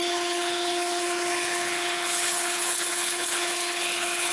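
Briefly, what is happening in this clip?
Black & Decker PD1200AV handheld car vacuum switching on.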